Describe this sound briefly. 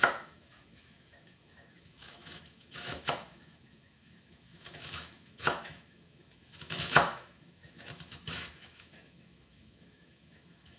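Chef's knife slicing fresh ginger on a wooden cutting board, each cut ending in a knock of the blade on the wood.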